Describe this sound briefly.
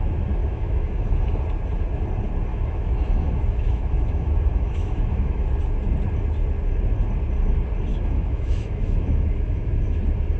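Steady low rumble of a moving passenger train's wheels on the rails, heard from inside the carriage.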